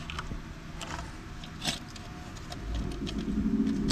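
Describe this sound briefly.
Scattered light metallic clicks and clinks from handling the clutch release fork and throw-out bearing at a manual transmission's input shaft.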